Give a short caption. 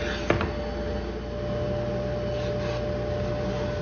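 Handheld router cutting a rabbet along a plywood cabinet panel.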